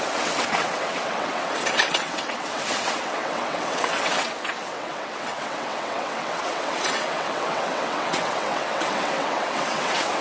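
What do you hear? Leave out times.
A long-handled hand tool scraping and striking hard dirt ground in quick, irregular strokes, over the steady rush of a nearby stream.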